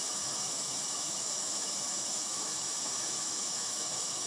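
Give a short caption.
Single-screw fish feed pellet extruder and its belt-driven electric motor running: a loud, steady hissing machine noise.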